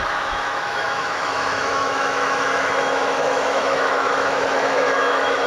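Ordinary handheld hair dryer (not a heat gun) blowing steadily, used to push wet fluid acrylic paint across a canvas. A short low thump sounds about a third of half a second in, and a steady low hum joins under the airflow about a second in.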